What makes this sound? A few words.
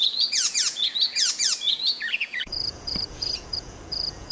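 birds and insect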